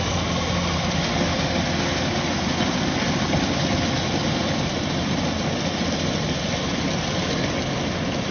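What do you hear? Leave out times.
Kubota DC-105X combine harvester's diesel engine running steadily under load while it cuts and threshes rice, a low drone over a broad mechanical noise.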